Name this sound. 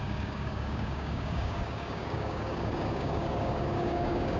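diesel engine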